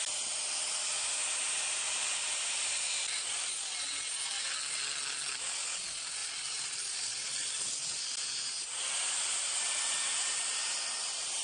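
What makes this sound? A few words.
angle grinder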